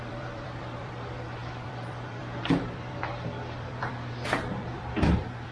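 A few scattered knocks and clicks from objects being handled, the loudest two about two and a half seconds in and near the end, over a steady low hum.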